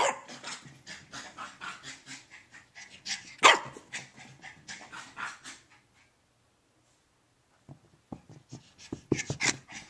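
Maltese puppy panting hard in quick breaths during post-bath zoomies, with a few sharp barks, loudest about three seconds in and again near the end. A cluster of quick thuds comes in the second half.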